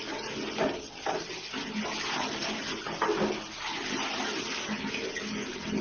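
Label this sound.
running water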